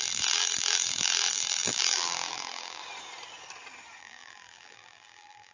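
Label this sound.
circular saw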